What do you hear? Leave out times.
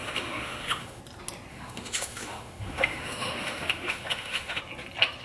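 Close-miked chewing of seafood-boil food, a steady run of wet mouth sounds and small irregular clicks.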